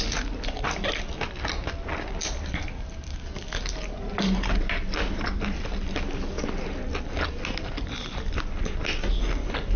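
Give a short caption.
Close-miked biting and chewing of fried chicken lollipops: crunchy bites into the coated chicken and steady chewing, with many irregular small clicks and crackles.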